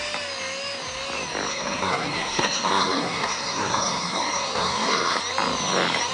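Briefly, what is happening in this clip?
Electric hand mixer running, its twin beaters whisking thick brownie batter in a bowl; a steady motor whine that wavers slightly in pitch as the beaters work the batter.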